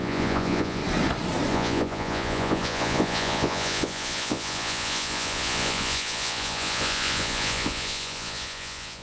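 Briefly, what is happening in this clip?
Steam locomotive pulling a train away.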